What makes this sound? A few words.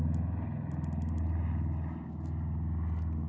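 engine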